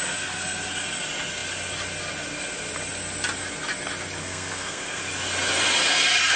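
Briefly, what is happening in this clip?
C11 171 steam tank locomotive standing in steam: steady hiss with a low hum.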